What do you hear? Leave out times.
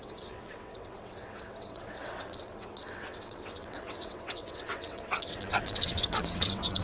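A dog coming up close.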